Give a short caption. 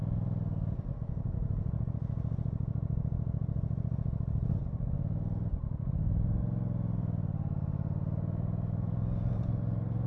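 Aprilia Tuono 660's parallel-twin engine heard from on the bike, pulling at low revs.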